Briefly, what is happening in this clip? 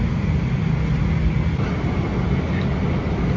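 Steady low rumble of a Boeing 777-300ER's engines and airflow heard inside the cabin, with a faint steady whine and a few light clicks.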